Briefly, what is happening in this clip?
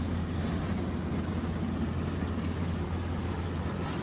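Kubota DC-105X combine harvester's diesel engine running steadily with a deep, even hum.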